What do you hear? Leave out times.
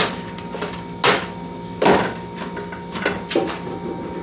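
Plastic food containers and dishes clattering and knocking as they are handled and set down: a string of sharp, irregular knocks.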